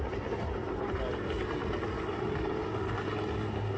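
GT-15 racing powerboats' outboard engines running hard at speed, with a falling pitch about one and a half seconds in as one passes by, and a deeper engine note growing stronger near the end as another boat comes close.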